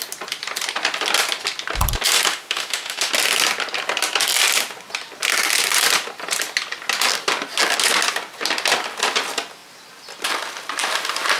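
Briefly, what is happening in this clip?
A plastic granola pouch crinkling as it is handled and tipped, with granola clusters rattling into a white ceramic bowl in uneven bursts.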